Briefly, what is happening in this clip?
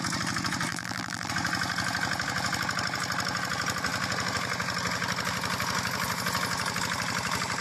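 Quick G600 hand tractor's single-cylinder diesel engine chugging with a steady, rapid, even beat as it pulls a plough through paddy mud.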